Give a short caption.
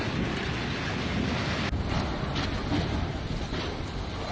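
Violent storm wind blasting the microphone with heavy driving rain, a dense rushing noise that surges and eases.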